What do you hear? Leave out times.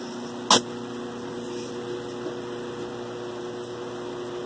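A steady low electrical hum with several sharp clicks.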